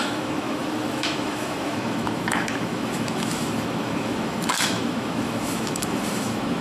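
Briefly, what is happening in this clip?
Spatula stirring white chocolate pieces as they melt in a stainless steel bowl, with scattered light scrapes and taps of the spatula against the metal over a low steady hum.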